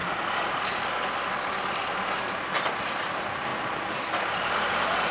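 Heavy machinery engine running steadily, with a few short sharp knocks, the loudest a quick pair near the middle.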